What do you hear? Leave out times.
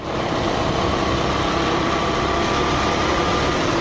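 Motorcycle riding on a wet road: a steady engine drone under wind and tyre-spray noise.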